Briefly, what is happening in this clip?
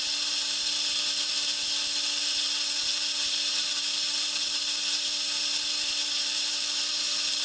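Homemade wood lathe running steadily as it spins a wooden spindle being shaped and smoothed by hand, a steady hum under a strong hiss.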